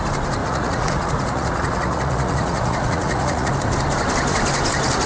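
Small geared electric motor of a flapping-wing ornithopter running steadily, a whirr with a fast, even ticking from the wing drive, over a steady rush of wind.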